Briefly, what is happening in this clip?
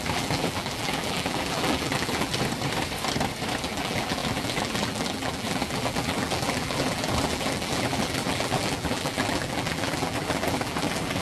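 Hailstorm with heavy rain: a steady, dense clatter of countless hailstones and raindrops hitting paving stones and garden surfaces.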